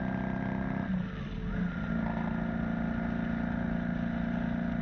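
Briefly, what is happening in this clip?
BMW R1200 boxer-twin motorcycle engine running while riding.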